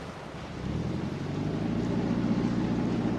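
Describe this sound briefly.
Inboard engine of an old Dutch sailing barge running under way.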